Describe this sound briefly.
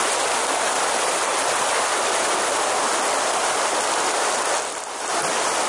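Shallow river running fast over a rocky riffle.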